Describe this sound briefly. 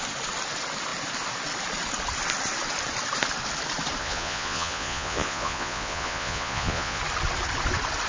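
A small spring stream trickling down a rock face.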